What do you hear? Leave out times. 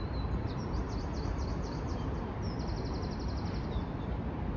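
Steady outdoor background hum of the city.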